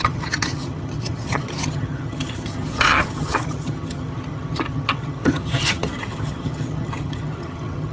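Small paper and cardboard pieces being handled: scattered light taps and clicks, with a short rustle about a third of the way in and another around two thirds of the way through.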